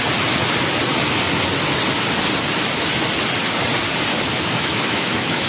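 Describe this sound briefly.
Plasma cutting torch on a mini CNC cutting machine cutting through steel plate: the loud, steady hiss of the plasma arc and its compressed-air jet.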